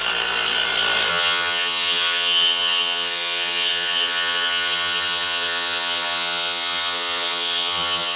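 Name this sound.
angle grinder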